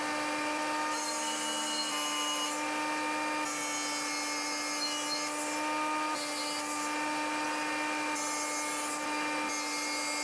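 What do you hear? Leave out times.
Corded electric drill boring holes into an Indiana limestone slab, the holes for splitting the stone with feathers and wedges.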